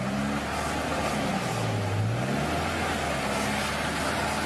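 Off-road engine revving under load, its pitch rising and falling, with a steady hiss of tyres working in the mud, as a UAZ off-roader pulls a stuck SUV on a tow strap.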